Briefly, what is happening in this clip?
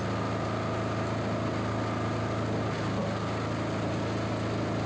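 Esteban 9-in-1 multi-purpose chopper-shredder running steadily while shredding coconut husks into coir fibre, an even, unbroken machine drone with a low hum.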